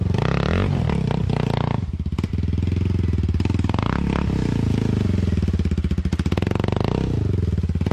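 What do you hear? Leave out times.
Honda NX4 Falcon trail bike's single-cylinder four-stroke engine chugging at low revs, opened up in several short throttle bursts as the heavy bike climbs a steep, root-strewn dirt trail.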